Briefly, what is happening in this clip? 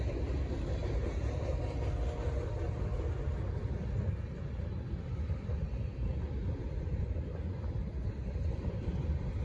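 Freight train rolling past: a loud, steady rumble of steel wheels on the rails.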